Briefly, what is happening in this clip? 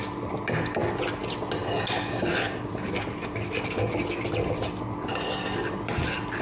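Metal spoon scraping and clinking lightly against a ceramic plate as it stirs a thick paste of chortan (dried matsoni) and water into a smooth sauce. Faint, irregular small clicks and scrapes throughout.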